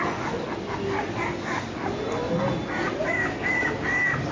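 Pomeranian puppies whimpering: a run of short, high-pitched whines, several each second, with a few longer whines in the second half.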